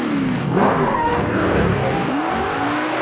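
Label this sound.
car engine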